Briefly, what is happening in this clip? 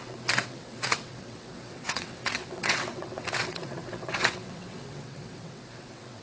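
A pigeon pecking at popcorn inside a plastic bag.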